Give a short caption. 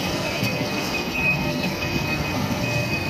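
Air bubble film (bubble wrap) making machine running: a steady mechanical hum of motors and rollers with a thin, constant high whine above it.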